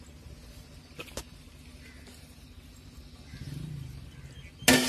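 A sudden loud metallic clatter with a short ring about five seconds in, from the aluminium plate lid of the biryani pot being handled, after a low background with a couple of faint clicks.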